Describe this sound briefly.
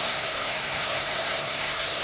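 Small electric motors of a DIY miniature locomotive and crane machine whirring steadily with a thin whine.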